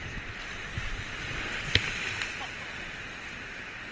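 Rushing, churning whitewater of a river rapid against the side of an inflatable raft, with splashing and low buffeting on the microphone. A single sharp knock about halfway through.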